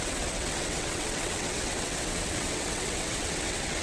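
A waterfall rushing steadily, an even, unbroken noise of falling water.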